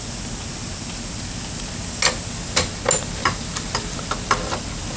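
Ratchet wrench clicking in a run of sharp, unevenly spaced clicks starting about two seconds in, as a cover bolt on a GY6 scooter engine is worked loose.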